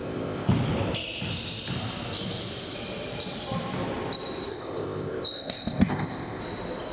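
Basketball game on a hardwood gym floor: the ball bouncing as it is dribbled, with high squeaks from sneakers and players' calls ringing in the large hall.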